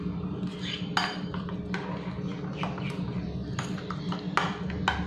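Steel spoon stirring thick rice-flour batter in a glass bowl, clinking against the bowl's side about six times, over a steady low hum.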